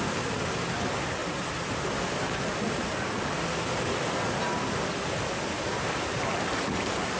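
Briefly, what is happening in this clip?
Fast, turbulent water rushing through a concrete dam outlet channel: a steady, even rush of churning water.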